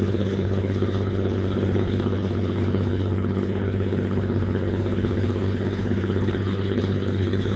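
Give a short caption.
John Deere 8530's straight-piped six-cylinder diesel running hard and steady, holding one constant pitch as the tractor drags a weight sled down the pulling track under full load.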